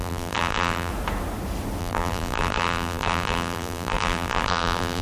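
Chalk tapping against a chalkboard as a line of words is written: about a dozen short, sharp taps at an irregular pace.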